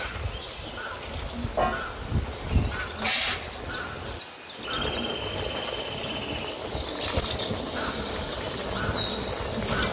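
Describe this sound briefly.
Birds chirping on and off.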